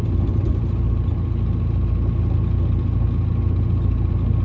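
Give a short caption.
Ford Cargo 712 light truck's diesel engine running steadily while the truck drives at an even speed, a deep unbroken rumble of engine and road with a faint steady whine above it.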